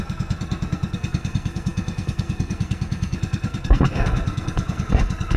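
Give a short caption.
Engine of a motorized outrigger boat running steadily with a rapid, even pulsing beat.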